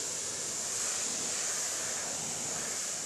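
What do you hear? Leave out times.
A pressure-washer lance spraying a steady high-pressure jet of water onto a car's bonnet and front bumper, rinsing off foam: a continuous hiss of spray.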